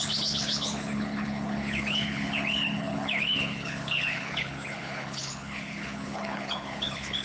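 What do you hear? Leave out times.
Wild birds chirping and calling: many short chirps, often in quick runs, mixed with brief high trills, over a quiet wetland background.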